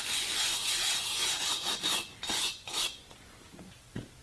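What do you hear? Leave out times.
Stiff-bristled scrub brush scrubbing the wet outside of a cast iron pot in quick back-and-forth strokes.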